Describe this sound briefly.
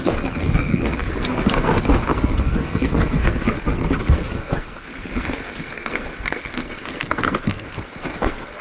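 Mountain bike riding fast down a dirt trail: wind buffeting the camera microphone as a low rumble, with tyre noise and frequent sharp rattles and knocks from the bike over bumps.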